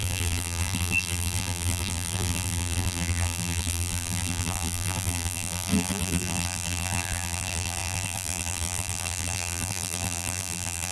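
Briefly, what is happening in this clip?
Food sizzling as it fries in a hot pan.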